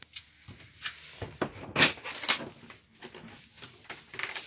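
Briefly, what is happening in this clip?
Handling and movement noises inside a small caravan: scattered sharp clicks and knocks.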